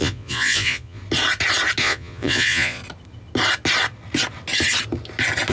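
Metal fork stirring dry flour, baking soda and salt in a bowl: a run of short scraping strokes with light clicks of the fork against the bowl, about two or three a second, pausing briefly midway.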